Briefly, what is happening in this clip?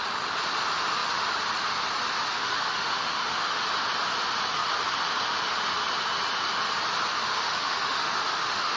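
A steady, even rushing noise, like flowing water.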